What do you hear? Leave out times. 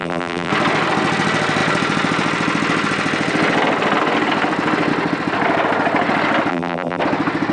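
Small gas engine of a Stone 95 cm concrete mixer running steadily, with a fast, even firing beat.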